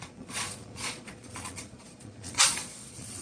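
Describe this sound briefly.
Matches struck on a matchbox: a few short scrapes.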